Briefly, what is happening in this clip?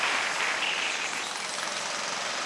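Go-kart engine heard from on board the kart, its pitch climbing and falling several times as the kart speeds up along the straights and slows for the corners.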